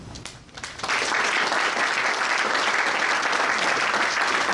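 Audience applauding, the clapping starting suddenly about a second in and then holding steady.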